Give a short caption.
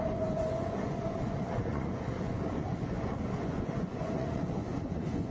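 Mumbai suburban electric local train running on the rails, heard close up from a train doorway: a steady loud rumble and rattle of wheels on track.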